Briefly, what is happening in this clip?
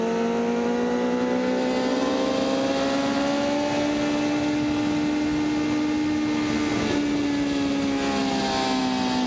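BMW S1000RR's inline-four engine at track pace, revs rising and falling through corners.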